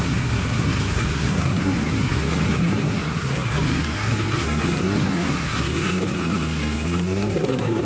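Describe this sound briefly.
Exhaust of a 680 hp, 454-cubic-inch V8 in a GMMG-built 2002 Trans Am convertible.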